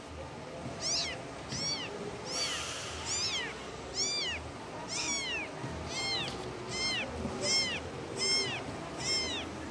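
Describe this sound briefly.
Very young kittens mewing for their mother.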